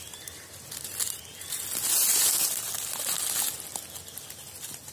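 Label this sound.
leaf litter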